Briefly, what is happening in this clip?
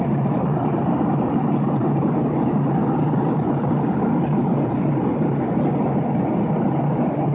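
Steady cabin noise of a jet airliner in flight: the constant drone of the turbofan engines and rushing airflow, heard from a window seat beside the engine.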